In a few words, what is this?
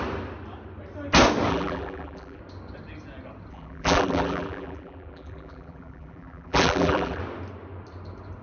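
pistol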